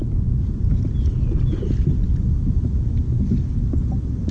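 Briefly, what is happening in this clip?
Steady wind rumble on the microphone with water around a kayak, and scattered small splashes, clicks and knocks as a bass is fought and lifted out in a landing net.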